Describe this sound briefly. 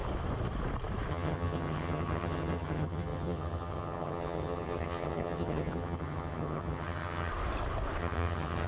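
Electric scooter ridden at speed: wind rushing over the action camera's microphone and tyres rumbling over the ground in a steady noise.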